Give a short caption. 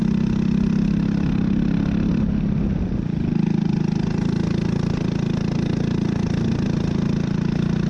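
Briggs & Stratton LO206 single-cylinder four-stroke kart engine recorded on board at close range.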